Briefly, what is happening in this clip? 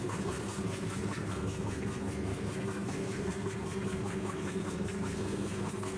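Maytag commercial top-load washer running in its rinse stage: a steady rush of water with a motor hum.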